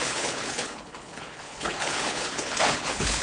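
Plastic wrap crinkling and a cardboard box scraping and knocking as a rolled, plastic-wrapped foam mattress is pulled and tipped out of its tall box, with a dull thump a little after two and a half seconds in.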